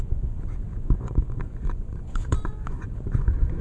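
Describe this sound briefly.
Irregular clicks and knocks from a hand-held phone being moved and handled against its microphone.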